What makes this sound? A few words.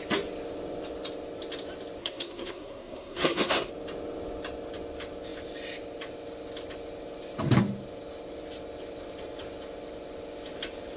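air wrench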